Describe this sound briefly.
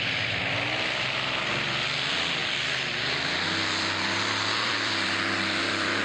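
Modified pulling tractors' racing engines at full throttle while pulling the sledge, their pitch bending up and down with the load.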